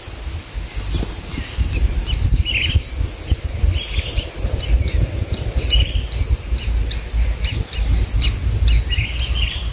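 Many short bird chirps and high ticking calls over a steady low rumble.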